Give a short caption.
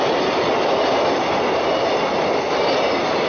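A JR Freight EF210 electric locomotive and its long container freight train passing close at speed, a loud steady rush of wheels on rail with clickety-clack over the rail joints.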